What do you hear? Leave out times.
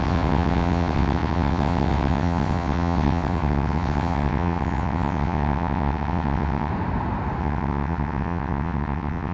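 A subway train, an R62A set on the elevated IRT Pelham line, running past.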